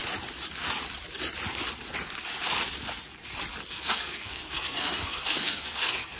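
Footsteps crunching and rustling through dry fallen leaves, a steady walking rhythm of about two steps a second.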